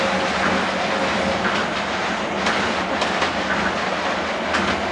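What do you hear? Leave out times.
A moving train heard from inside the carriage: a steady running rumble and hiss, with a run of sharp clicks and one louder knock in the later part.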